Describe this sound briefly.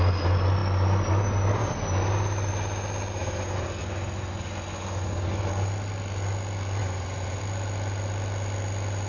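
Truck engine on a test stand running after its first start in years, a steady low drone.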